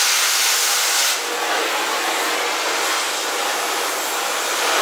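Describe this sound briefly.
Oxy-fuel cutting torch cutting through steel, a steady hissing roar of the gas jet that changes tone abruptly a few times.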